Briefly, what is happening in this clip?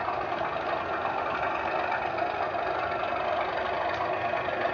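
Sound-fitted model Class 37 diesel locomotive, its recorded diesel engine sound playing through the model's small speaker as it runs, growing gradually louder as the train approaches.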